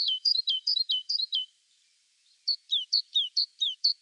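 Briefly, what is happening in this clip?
Small songbirds singing.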